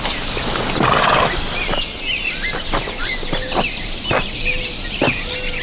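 Small birds chirping throughout, with a horse close by: a brief louder sound from the horse about half a second in and a few scattered hoof knocks.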